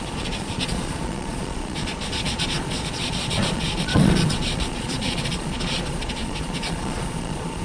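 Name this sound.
marker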